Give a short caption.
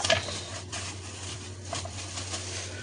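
Sliced pork being mixed by a gloved hand in a stainless steel bowl.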